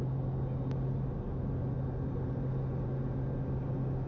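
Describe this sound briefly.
Cabin noise of a Dornier 228 in flight: the loud, steady drone of its twin Garrett TPE331 turboprop engines and propellers, with a strong low hum held at one pitch.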